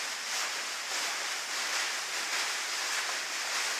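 Steady rustling and swishing of a costume's raffia strands and satin as the wearer moves in it.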